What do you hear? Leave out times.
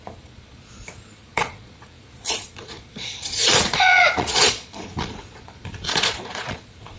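Cardboard card-collection box being pulled and torn open by hand.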